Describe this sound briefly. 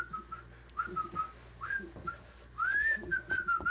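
A person whistling a tune in short phrases, the notes often sliding up into pitch.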